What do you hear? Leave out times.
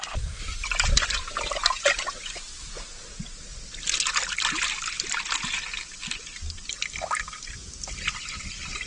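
Water splashing and trickling, as in hand-washing food in a pot.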